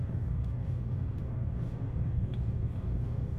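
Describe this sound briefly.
Steady low rumble of background noise, with a few faint, soft ticks scattered through it.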